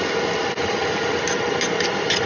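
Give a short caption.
A spoon stirring thick stew in a pot.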